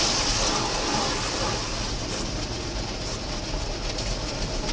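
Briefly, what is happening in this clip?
Automatic car wash machinery running.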